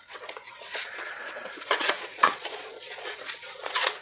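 Cardboard flaps of a printed toy box being pried open and handled by hand: rustling and scraping of card, with a few sharp clicks and snaps, the loudest about halfway through.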